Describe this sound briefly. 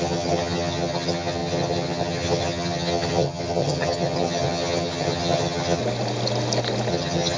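Water pouring and splashing steadily, with a constant low hum underneath.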